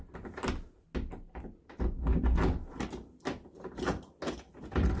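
Key being pushed into and turned in the lock of a uPVC door with a lever handle, giving a quick run of metallic clicks and clunks from the key, lock and handle.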